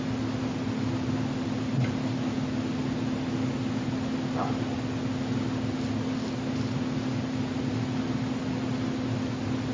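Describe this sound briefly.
Kamisori straight razor scraping through about a week of neck stubble.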